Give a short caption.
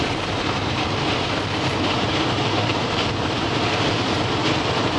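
A vehicle running steadily: an even, unbroken drone with no change in pace.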